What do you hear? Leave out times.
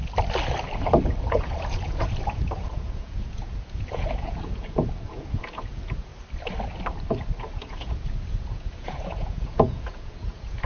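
Canoe paddling: a wooden paddle dips and splashes in repeated strokes, and water laps against the hull.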